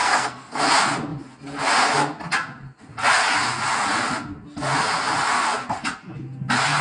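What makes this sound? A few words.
float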